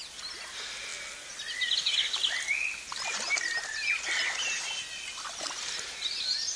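Small birds singing outdoors, a run of short chirps, whistled glides and quick trills over faint background noise.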